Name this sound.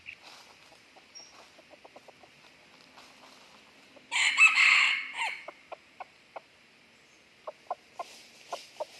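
junglefowl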